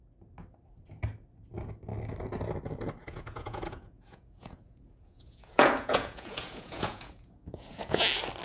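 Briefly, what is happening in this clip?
Plastic shrink wrap being torn off a new board game box and crinkled.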